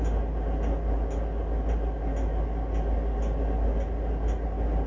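Steady low room hum, with faint ticks coming evenly about twice a second.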